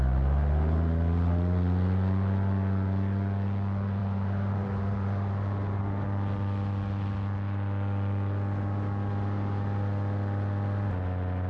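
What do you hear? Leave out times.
Two-stroke paramotor engine, first running with a rough, pulsing beat.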